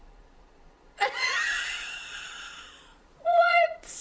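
A woman's delighted, high-pitched breathy squeal starting suddenly about a second in and fading over about two seconds. A short, higher voiced squeal of laughter follows near the end.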